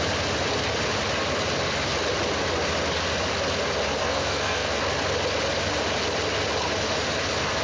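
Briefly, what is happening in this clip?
Truck-mounted Giant wood chipper running under load, chipping logs fed in by its crane and blowing the chips out of its discharge spout: a loud, steady, unbroken mechanical din.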